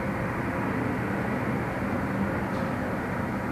Bolton Hill, Baltimore, MD, USA - Traffic Echo
Late-night traffic heard from a glass-walled hallway.
14 November 2016